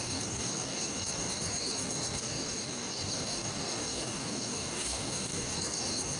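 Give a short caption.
Crickets chirring at night: a steady, high, fast-pulsing trill.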